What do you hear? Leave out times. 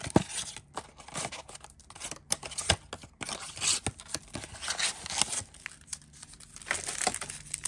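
Foil trading-card packs and the cards inside them handled and opened by hand.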